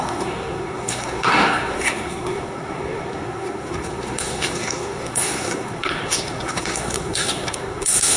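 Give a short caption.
Thick white slime being pulled from a plastic tub and pressed by hand into a glass bowl of mixed slimes: irregular sticky clicks, squelches and small pops.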